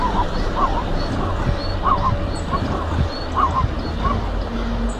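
About a dozen short animal calls, each rising then falling, over a steady noise of rushing river water.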